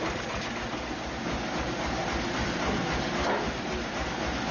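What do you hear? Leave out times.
Sawmill band saw running steadily with a fast low pulse, its blade cutting slabs from a jamblang (Java plum) log on the rolling carriage, with repeated stretches of hissing as the cuts go through.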